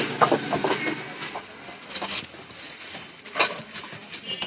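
Scattered sharp clicks and knocks over a steady hiss, with faint voices in the first second.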